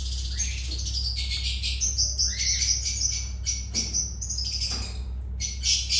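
Caged lovebirds chirping and chattering: many high-pitched, overlapping chirps, a few sliding down in pitch.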